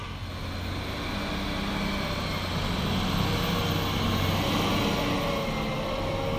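Fendt 828 Vario tractor engine running steadily under load while it pulls a levelling blade through loose soil, with a continuous rush of soil and tyre noise under the engine drone.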